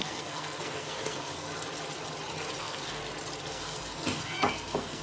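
Beef tripe and potato curry simmering and sizzling in a pan, with a steady bubbling hiss. Near the end a wooden spatula stirs it, scraping the pan a few times.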